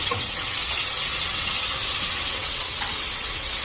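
Boiled mixed vegetables sizzling steadily as they go into hot spiced oil in a steel kadhai, with a few light clicks of a steel spatula against the pan.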